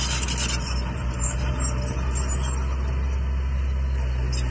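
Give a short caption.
Heavy diesel earthmoving machinery running steadily with a deep engine drone, with several spells of harsh rushing noise over it.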